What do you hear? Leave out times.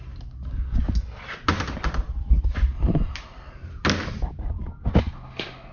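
A series of irregular knocks and thunks over a low rumble, the handling noise of the camera being moved and repositioned.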